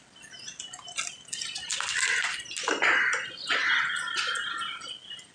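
House crows pecking at wet food in a plastic bowl: a cluster of sharp beak clicks and taps about one and a half seconds in, then softer, longer rasping sounds.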